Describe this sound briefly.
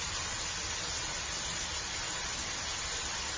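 Steady sizzling hiss from a two-burner gas stove, where bitter gourd in chili sauce is cooking down in a frying pan next to a pot of water at the boil.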